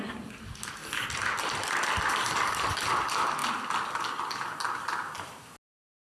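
Audience applauding. The applause builds about a second in, runs steadily and then cuts off suddenly just before the end.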